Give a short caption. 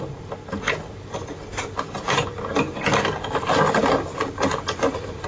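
Irregular clicks, taps and rustling of hands handling wires and plastic parts inside an opened boombox.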